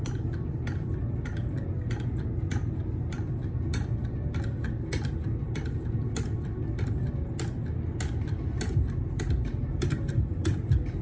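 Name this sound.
knife sharpener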